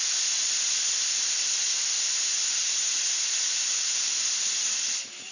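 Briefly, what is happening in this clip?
Compressed air blowing off from the Ingersoll Rand 25E air compressor in a loud, steady hiss as tank pressure drops from about 135 psi toward 100 psi.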